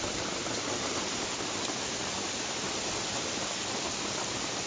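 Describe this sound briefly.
Heavy rain mixed with hail pouring down onto a paved street, a steady dense hiss without letup.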